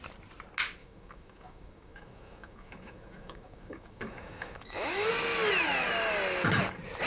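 Cordless drill driving a screw through a Lexan polycarbonate cover into a wooden strip for about two seconds, its motor pitch rising and then sinking as the screw draws tight. A sharp click about half a second in and a few knocks just after the drill stops.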